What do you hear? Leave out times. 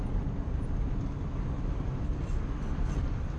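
Mazda T4000 truck on the move, heard from inside its cab: a steady drone of engine and road noise.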